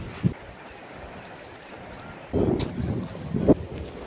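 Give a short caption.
Bare feet stepping through shallow water and wet sand, with soft splashing and squelching in two bursts.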